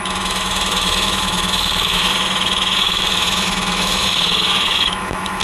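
A scraping cut as a small scraping tool trims the end of a wooden pen blank flush with its glued-in brass tube on a running lathe, over the lathe's steady hum. The scraping starts just after the beginning, breaks off briefly about five seconds in with a click, and starts again.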